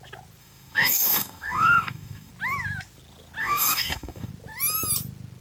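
Newborn kittens mewing: about six short, high-pitched calls, each rising then falling in pitch, the loudest about a second in. The mother cat purrs faintly underneath.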